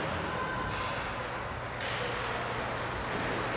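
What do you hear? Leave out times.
Ice hockey game noise in a rink.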